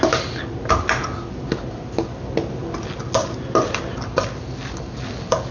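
A spoon knocking and scraping against a stainless steel mixing bowl while stirring coleslaw. It makes light, irregular clinks, about two or three a second.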